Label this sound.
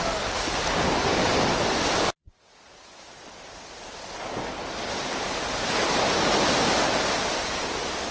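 surf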